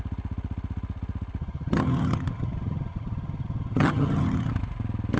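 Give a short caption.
Sherco SEF-R 450's single-cylinder four-stroke engine through a full Akrapovič exhaust with the dB killer removed: idling steadily.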